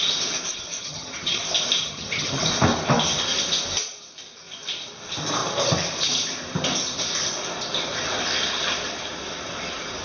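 Running water in a bathtub, a steady hiss, with a few dull knocks about three and six seconds in. The water sound drops away briefly about four seconds in.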